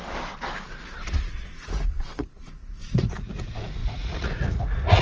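Hands working a plastic fuel-line quick-connect fitting onto the fuel pump module in the tank opening: rustling of plastic and wiring with scattered small clicks and knocks. The handling gets busier and louder in the last couple of seconds.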